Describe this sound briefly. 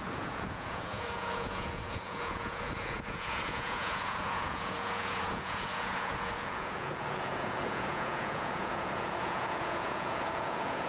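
Steady, loud interstate traffic passing close by: cars and heavy trucks, tyre and engine noise running on without a break.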